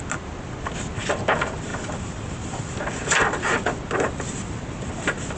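Paper being handled and folded on a work surface: scattered soft rustles and light taps, the loudest about halfway through.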